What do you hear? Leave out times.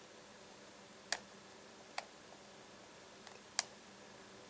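Baldwin pin-tumbler lock cylinder being picked with a pick and tension wrench: about ten sharp, irregularly spaced clicks as the pins are lifted and set.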